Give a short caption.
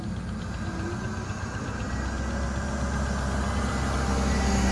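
A 1996 Mercedes-Benz sedan driving past on a road, with engine and tyre noise.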